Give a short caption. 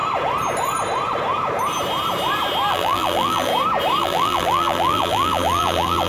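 Fire engine siren sounding a continuous fast yelp, its pitch sweeping up and down rapidly over and over. Underneath it, a low engine rumble comes and goes.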